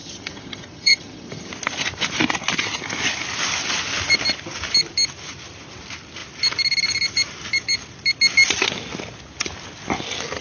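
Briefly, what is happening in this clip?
Irregular scraping and crunching of soil being dug and sifted through by hand.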